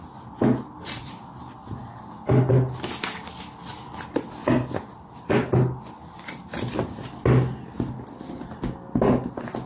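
A deck of tarot cards being shuffled by hand, giving irregular soft slaps and thumps about once a second.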